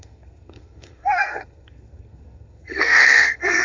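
A man's stifled laughter held back behind his hand: a short breathy sound a little over a second in, then two loud wheezy bursts of laughter near the end.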